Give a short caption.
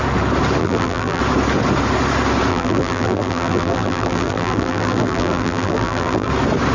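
Engine of an old wooden fishing boat running steadily under way, an even drone with a constant pitch, with wind buffeting the microphone.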